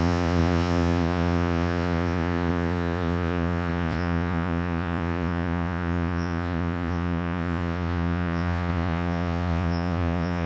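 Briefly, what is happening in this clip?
Steady street traffic noise.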